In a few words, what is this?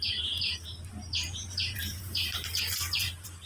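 bird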